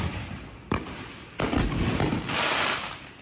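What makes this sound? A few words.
fireworks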